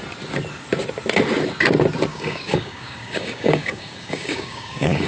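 A series of short light knocks and clicks, about a dozen, scattered irregularly through a quiet background.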